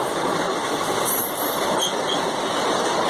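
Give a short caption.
Indian Railways express passenger coaches rushing past close by on the adjacent track: a steady, loud rush and rattle of wheels on rail with scattered clicks.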